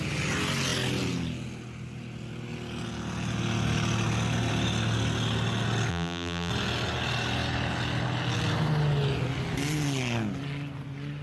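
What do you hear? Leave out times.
Four-cylinder enduro race cars on a dirt oval, their engines revving up and down through the turns. Several times a car passes close by with a loud rush.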